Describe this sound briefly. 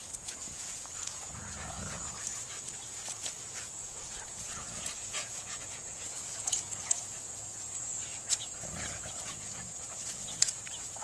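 Dogs at rough play, a golden retriever puppy wrestling with larger dogs.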